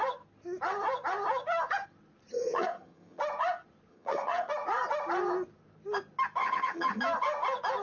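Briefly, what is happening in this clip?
Squeaky animal cries played from a recording.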